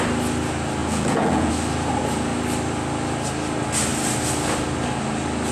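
Steady room hum, like a fan or air conditioner, with a few light knocks scattered through, two close together near the start and a couple more about three and a half to four and a half seconds in.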